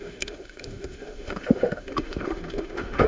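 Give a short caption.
Water gurgling and sloshing.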